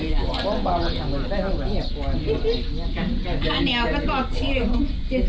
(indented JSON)
{
  "title": "北寮村, Huxi Township - A group of elderly tourists",
  "date": "2014-10-21 15:14:00",
  "description": "A group of elderly tourists",
  "latitude": "23.60",
  "longitude": "119.67",
  "altitude": "7",
  "timezone": "Asia/Taipei"
}